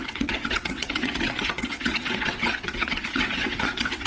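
Wire whisk beating egg yolks and sugar in a stainless steel bowl, the wires clicking and scraping rapidly and steadily against the metal, mixing until the sugar dissolves.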